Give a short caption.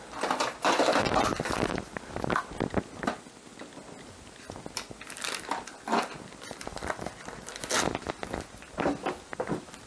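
Kitchenware clattering as it is rummaged through and lifted out of a cabinet.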